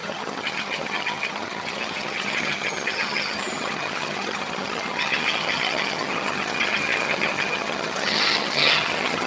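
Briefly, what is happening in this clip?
Running water, a steady hiss that grows gradually louder.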